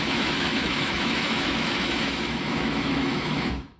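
Food processor running at full speed, chopping almonds and pistachios into small crumbs with a steady, loud whirring grind. It cuts off sharply near the end.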